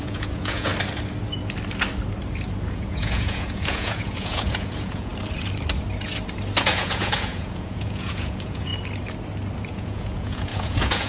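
Shrink-wrapped packs of plastic water bottles crinkling and knocking as they are handled and lifted out of a metal shopping cart, in irregular bursts, the loudest about six and a half and ten and a half seconds in, over a steady low hum.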